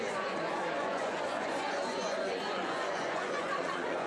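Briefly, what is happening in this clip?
Crowd chatter: many people talking at once, their voices overlapping at a steady level.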